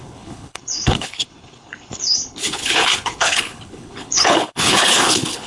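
A slingshot is released with a sharp snap about half a second in. Then a shot black bulbul flaps its wings hard in dry bamboo leaves, in uneven bursts, with a few short high chirps.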